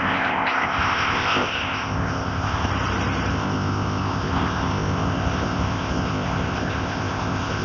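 KSRTC bus's diesel engine running steadily under way, with a low hum and road noise as the bus drives.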